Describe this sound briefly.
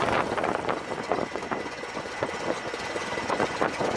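The Stampe SV4B biplane's de Havilland Gipsy Major inverted four-cylinder engine running at high power during its pre-takeoff run-up.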